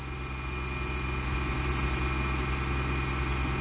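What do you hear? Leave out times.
1999 Ford Explorer's 4.0L SOHC V6 held at a steady fast idle of about 2,500 rpm, heard from inside the cabin, growing slowly louder. It is being held there to test for a vacuum leak, which the owner concludes it has because the fuel trims improve at this speed.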